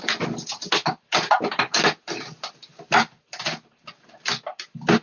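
A quick run of clicks, taps and rustles from craft supplies being handled, among them a clear plastic photopolymer stamp case. Two louder knocks come about three seconds and five seconds in.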